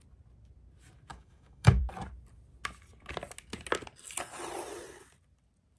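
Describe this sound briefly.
Hands working with white paper tape and thin cardboard sheets: tape peeled, torn and pressed onto cardboard corners, with small taps and slides of cardboard on a table.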